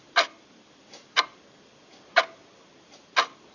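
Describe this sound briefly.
Quartz twin-bell alarm clock ticking steadily: sharp, even ticks.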